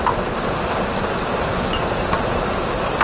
from/behind window, Mladinska, Maribor, Slovenia - from/behind window
rain, drops, tea plates